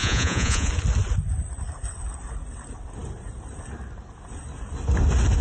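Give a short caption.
Wind rumbling on a phone microphone, with bouts of rustling and splashing from a dog wading through flooded reeds.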